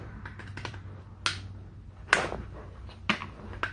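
Sharp clicks and snaps of pliers working a plastic stove control switch with brass terminals: four clear clicks spread over a few seconds, the loudest about halfway through, with fainter ticks before them.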